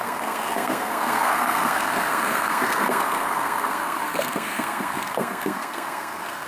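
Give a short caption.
Boxer dog gnawing a wooden stick on a wooden deck: scattered cracks and knocks of teeth on wood and the stick bumping the boards.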